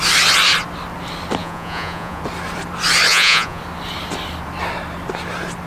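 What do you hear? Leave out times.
A man breathing hard through a set of burpees.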